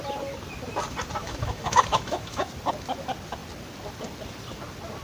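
Chickens clucking: a quick run of short clucks starting about a second in, busiest around the middle, then tailing off.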